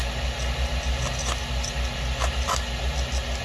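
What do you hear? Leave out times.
Felting needle in a wooden handle jabbing repeatedly into a tiny ball of wool, making irregular soft clicks and scratches, over a steady low hum.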